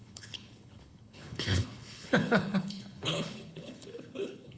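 A man's wordless vocal reactions to biting into a raw lemon wedge: short grunts and a falling groan about two seconds in at the sourness.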